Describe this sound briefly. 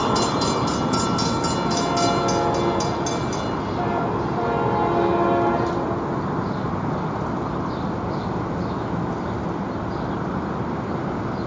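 Nathan K5LA air horn of an approaching NJ Transit PL42AC locomotive, still out of sight, sounding several blasts.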